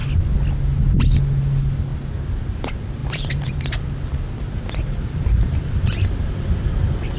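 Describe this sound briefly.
European starlings feeding at close range: short squawky calls and sharp clicks and knocks from the flock.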